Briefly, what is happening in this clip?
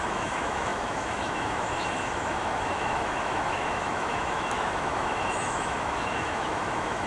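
Steady outdoor traffic noise.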